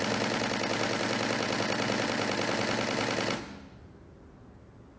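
Nikon D500 DSLR shutter firing a continuous high-speed burst: rapid, even clicking at about ten frames a second that stops about three and a half seconds in.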